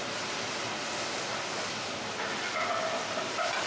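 Mushrooms sizzling steadily in smoking-hot oil in a stainless steel sauté pan while they brown. Late on, the pan is lifted and tossed, with a few short metallic scrapes and a sharp clank of the pan on the gas burner grate.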